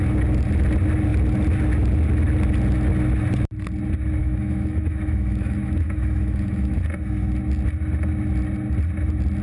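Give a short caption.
250 hp Evinrude outboard on an aluminium Anytec 750 SPD boat running at cruising speed: a loud, steady engine drone mixed with the rush of water and wind.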